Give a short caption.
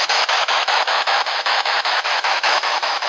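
Radio static from a receiver sweeping rapidly through stations, the way a ghost-hunting spirit box does.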